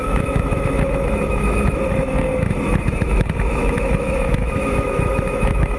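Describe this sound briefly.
Wind rushing over the microphone of a camera on an e-mountain bike descending a paved road at speed.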